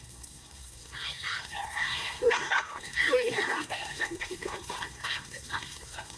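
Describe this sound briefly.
Women shouting, shrieking and laughing in bursts during jumping jacks, over a steady hiss of rain.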